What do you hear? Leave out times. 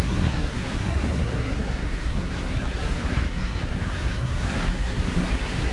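Wind rushing over a paraglider pilot's onboard camera in flight: loud, steady buffeting of the microphone by the airflow, heaviest in the low rumble.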